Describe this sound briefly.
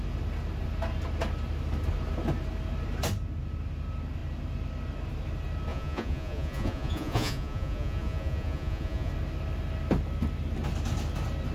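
Steady low machine drone with a faint whine, the running equipment around an aircraft door with a catering truck docked, overlaid by scattered metallic clicks and knocks of airline galley trolleys and tray racks being moved and latched.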